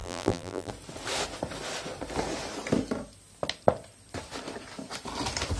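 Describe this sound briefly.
Irregular rustling and light clicks and knocks of a laptop charger brick and its power cord being handled and laid down on a fabric cloth.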